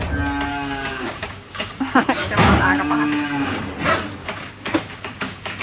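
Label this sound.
calf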